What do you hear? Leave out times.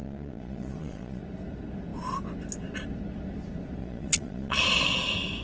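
Steady low hum inside a truck cab.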